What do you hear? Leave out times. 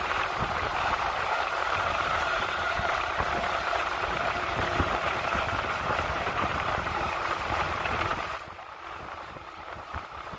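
JNR 185 series train running at speed, heard through an open window: a steady rush of wind and wheel-on-rail running noise.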